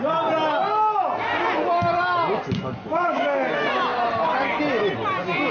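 Several voices on a football pitch calling out over one another, with one sharp knock about two and a half seconds in.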